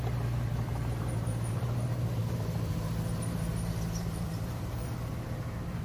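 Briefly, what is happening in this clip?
Heavy diesel engine of earthmoving machinery running with a low, steady drone, its pitch shifting a few times as it works.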